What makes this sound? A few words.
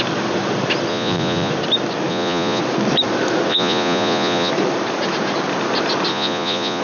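animal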